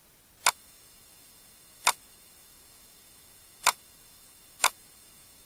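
Computer mouse button clicking five times at uneven intervals, each a single short, sharp click, with near silence between.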